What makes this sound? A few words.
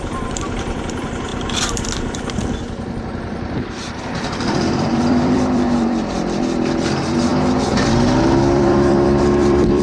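engine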